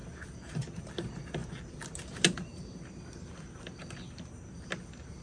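Scattered clicks and light knocks of hose clamp pliers, a spring hose clamp and a rubber coolant hose being worked onto the plastic fitting of a coolant overflow tank, the sharpest click about two and a half seconds in.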